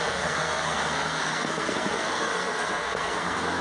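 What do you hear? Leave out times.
HO scale model train running on the layout.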